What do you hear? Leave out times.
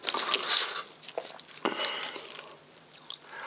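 Close-miked biting and chewing of crispy battered fish and fries.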